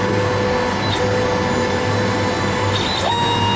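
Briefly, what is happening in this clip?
Creality Ender-5 Plus 3D printer auto-homing: its stepper motors whine at steady pitches that step up and down as the axes move.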